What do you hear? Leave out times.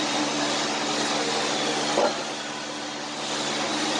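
Wood shaper (spindle moulder) motor running its bearing-guided profile cutter with a steady hum.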